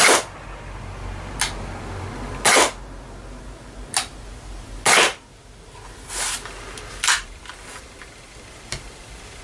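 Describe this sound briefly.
Sig Sauer P226 CO2 blowback air pistol firing .177 pellets.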